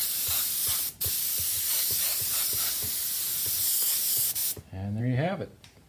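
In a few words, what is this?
airbrush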